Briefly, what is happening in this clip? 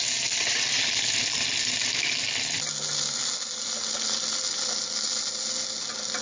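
Stuffed zucchini frying in hot oil in a pan: a steady sizzle and crackle.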